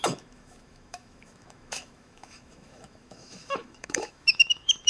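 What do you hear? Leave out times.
Black-capped capuchin monkey calling: a single rising squeak.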